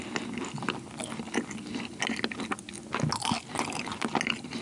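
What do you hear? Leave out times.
Close-miked biting and chewing of a fat chocolate Oreo-cookie macaron.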